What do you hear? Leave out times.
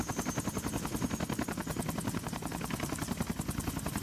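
Bell UH-1 Huey helicopter running: the fast, steady beat of its two-blade main rotor over a turbine whine.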